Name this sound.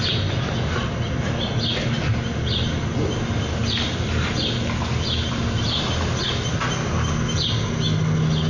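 bird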